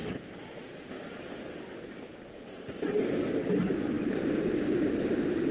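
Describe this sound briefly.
Indistinct, muffled voices and background noise coming through a video call.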